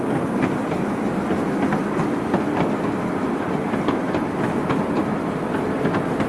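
Steady rumble of a miniature ride-on train rolling along its narrow-gauge track, with light clicks from the wheels on the rails.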